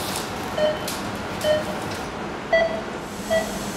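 Patient monitor beeping faintly: five short, identical beeps, a little under one per second, like a pulse tone, with faint rustling from staff handling things at the table.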